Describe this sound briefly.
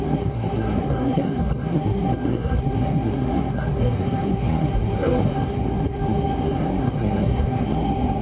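An FF-22 foam electric ducted fan model jet heard from on board in flight: a loud, steady rush of wind over the microphone with a steady high whine from the ducted fan.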